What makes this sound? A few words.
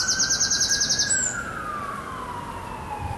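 siren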